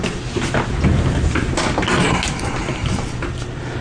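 Hands handling small things on a desktop: faint rustles and light knocks, with one sharper click about two seconds in.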